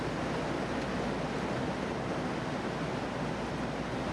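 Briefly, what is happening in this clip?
Steady rushing noise of a fish-processing line: water spraying and running through the stainless troughs and conveyors, with machinery running underneath and a faint steady high whine.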